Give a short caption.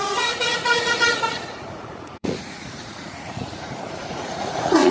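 Truck air horns sounding over passing traffic and wind noise.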